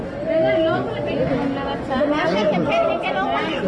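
Voices talking, with several people speaking over one another.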